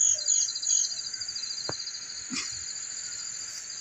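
Insects trilling steadily: a fast-pulsing high buzz, with a few short, higher chirps in the first second.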